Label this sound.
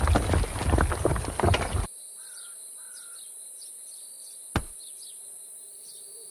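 bricks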